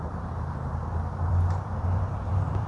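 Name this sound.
background rumble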